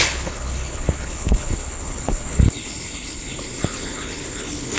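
Outdoor ambience: a steady high-pitched insect drone, with a handful of sharp clicks and taps in the first half and faint short chirps later on.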